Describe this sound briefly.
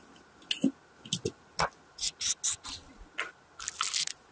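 Plastic lipstick mold and metal lipstick tube being handled.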